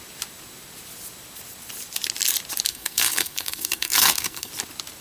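A trading card pack's crimped wrapper being torn open and crinkled by hand, in a run of crackly bursts that starts about one and a half seconds in and is loudest near the end.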